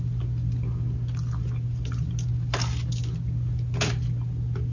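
A person chewing food close to the microphone, with a few short sharp mouth clicks, over a steady low hum.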